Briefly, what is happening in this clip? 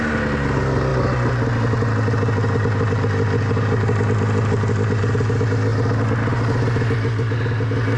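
Snowmobile engine running at a steady speed while the sled is buried in deep snow.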